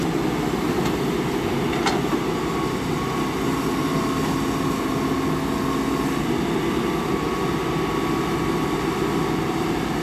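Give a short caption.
Old Hitachi hydraulic crawler excavator working under load, its diesel engine running steadily while it digs and loads soil, with a thin whine that comes and goes. A few sharp knocks stand out.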